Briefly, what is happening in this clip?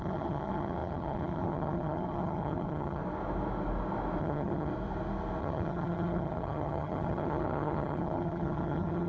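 WSK 125 motorcycle's two-stroke single-cylinder engine running steadily under way at road speed.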